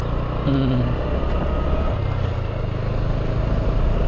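Motorcycle engine running at low road speed while riding, heard from on the bike, with a steady low rumble; a short pitched sound comes about a second in.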